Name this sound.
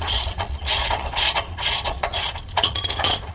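ratchet wrench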